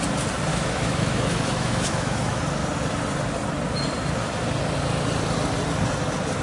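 Steady low drone of road traffic, with a couple of faint clicks.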